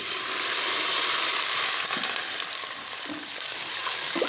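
Water poured into hot desi ghee with fried onions and garlic: a sudden loud sizzle that starts at once, swells over the first second or two, then eases to a steadier frying hiss, with a spoon stirring in the pot.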